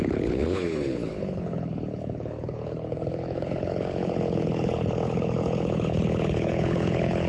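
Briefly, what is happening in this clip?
Ported Homelite Super XL Auto chainsaw's single-cylinder two-stroke engine running, mostly steady near idle.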